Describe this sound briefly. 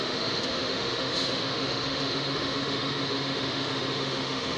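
Ready-mix concrete truck's engine running, its pitch drifting slowly up and down as the rotating drum discharges concrete down the chute.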